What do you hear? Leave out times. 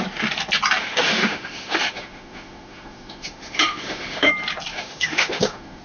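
A person chewing crisp fried bacon.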